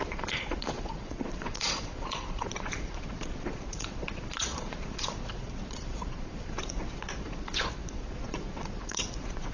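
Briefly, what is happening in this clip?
Close-up mouth sounds of eating wet Tavrida clay paste off the fingers: sticky chewing with sharp clicks and crunches.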